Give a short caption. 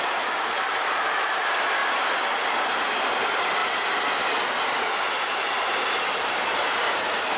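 Intermodal freight train of container and pocket wagons rolling past at speed, a steady rush of wheels on rail with a faint thin squeal running through it.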